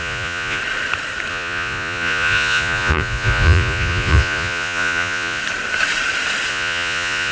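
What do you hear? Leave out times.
Steady rushing hiss of a fire hose spraying water.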